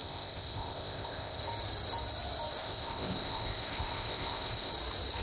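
Steady, high-pitched insect chorus drone, with a faint short note repeating a few times a second beneath it and a low rumble underneath.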